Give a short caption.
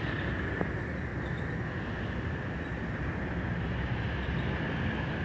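Steady street traffic: bus and motorcycle engines running and passing, with a thin steady high tone over the rumble.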